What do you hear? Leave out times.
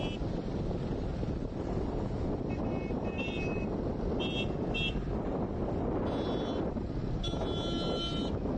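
Vehicle horns honking in short repeated bursts at several different pitches, over a steady din of road traffic.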